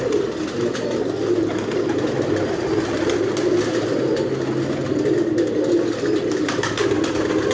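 A loft full of domestic pigeons cooing continuously, many birds' coos overlapping into a steady low murmur.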